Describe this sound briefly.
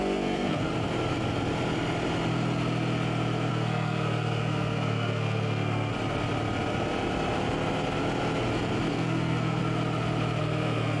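2020 Honda CBR250RR's parallel-twin engine running under way, heard from on board. Its note climbs and drops several times with throttle and gear changes, including engine braking on a closed throttle. Steady wind rush runs underneath.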